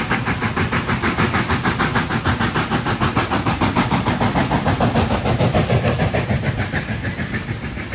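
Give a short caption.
A narrow-gauge steam locomotive approaches working steam, its exhaust chuffing in a steady rapid beat.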